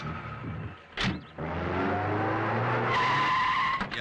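A car door shuts about a second in. The car's engine then revs up, rising in pitch, and the tyres squeal for the last second as it speeds off.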